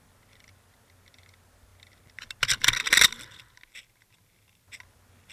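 Tsunami ball bearing swivel on a tube-and-worm trolling rig clicking as the spinning tube lure turns it, heard underwater through the towed camera's housing. A louder rattling clatter comes about two and a half seconds in and lasts under a second, with single clicks after it.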